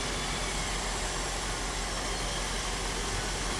Saint-Nazaire, France - Manoeuvre délicate...
Deux ouvriers chargent un bloc de béton moulé dans une benne de camion. L'un est aux au joystick mais ne voit pas le bloc : l'autre est ses yeux. Un troisième, visiblement le chef, une oreille au téléphone, vérifie d'un oeil le déroulement de l'opération.
22 September 2015